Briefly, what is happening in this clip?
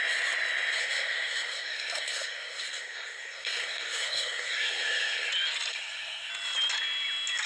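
Radio-controlled Liebherr R944B model hydraulic excavator working, its pump and drives whining in steady tones that shift in pitch as it digs and swings, with sharp clicks and knocks. Birds chirp throughout.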